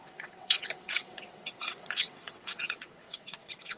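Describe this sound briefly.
Close-miked mouth chewing of a Taco Bell breakfast Crunchwrap (egg and hash brown in a tortilla), made up of many quick, irregular wet mouth clicks and smacks.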